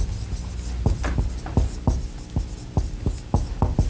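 Handwriting with a pen: a quick, irregular series of short taps and scratches as symbols are written out, over a faint low hum.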